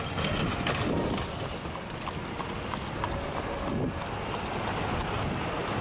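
A horse's hooves clip-clopping on a paved road as it pulls an Amish horse-drawn buggy past, a run of short, separate hoof strikes.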